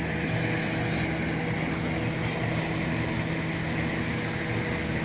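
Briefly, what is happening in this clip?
Steady, unchanging engine drone with a constant low hum.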